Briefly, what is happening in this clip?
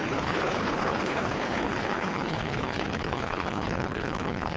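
Loud, steady noise of a Top Fuel dragster heard from its cockpit camera: the engine and rushing air.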